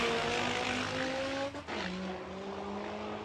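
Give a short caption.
Honda Civic engine under full throttle on a drag-strip pass.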